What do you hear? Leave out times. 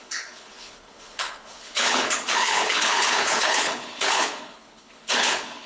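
Cordless impact wrench hammering on the harmonic balancer bolt of a small-block Chevy V8, in a series of short bursts with brief pauses between.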